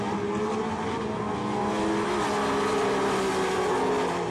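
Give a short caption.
Two Super Stock drag cars launching side by side at full throttle, their engines climbing in pitch as they accelerate.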